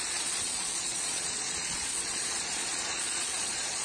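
Grain pouring steadily from a loading pipe into woven sacks: a continuous rushing hiss.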